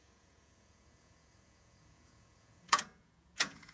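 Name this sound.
cassette deck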